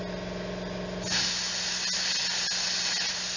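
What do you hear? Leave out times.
Plasma cutter humming.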